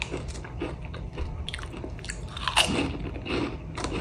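A person chewing a crunchy snack: faint, irregular crunches.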